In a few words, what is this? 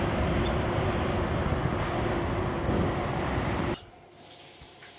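traffic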